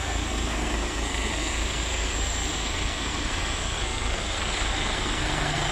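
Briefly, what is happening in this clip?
Mercedes Actros diesel truck engine idling with a steady low rumble.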